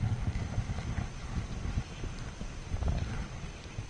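Chairlift ride: a faint, uneven low rumble with scattered light clicks and knocks from the moving chair.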